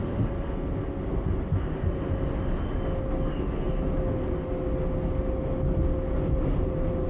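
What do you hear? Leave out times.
R188 subway car with Bombardier MITRAC propulsion running on the rails, heard from inside the car: a steady low rumble and wheel clatter.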